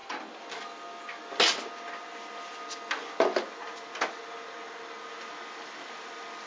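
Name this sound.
mechanical noise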